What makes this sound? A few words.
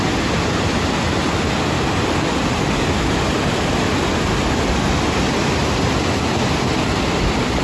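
waterfall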